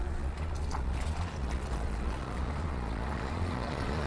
Soundscapes > Urban
Bus leaving 27
Where: Hervanta keskus What: Sound of a bus leaving bus stop Where: At a bus stop in the evening in a calm weather Method: Iphone 15 pro max voice recorder Purpose: Binary classification of sounds in an audio clip
traffic, bus, bus-stop